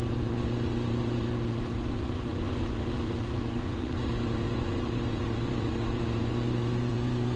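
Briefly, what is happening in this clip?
Kawasaki ZX-9R's inline-four engine under way, with wind rush on the helmet camera.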